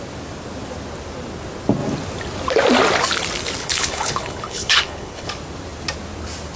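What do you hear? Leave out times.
Water splashing in bursts at the river's edge as a hooked fish is brought into a landing net.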